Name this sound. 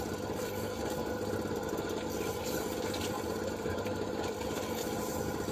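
engine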